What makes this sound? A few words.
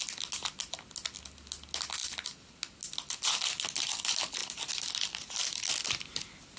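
card pack wrapper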